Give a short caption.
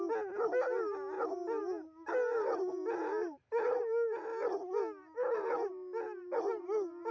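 Three basset hounds howling together in long, wavering, overlapping notes.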